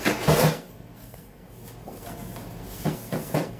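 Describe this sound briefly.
Clattering knocks of a sheet-metal transmission oil pan being handled and set down on the workbench as it is wiped clean.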